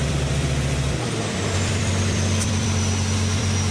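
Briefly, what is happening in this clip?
Bulldozer diesel engine running steadily under load as it tows a broken-down excavator, heard from the open cab.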